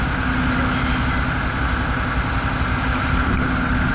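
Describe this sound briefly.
A fishing boat's engine running under way with wind and water noise.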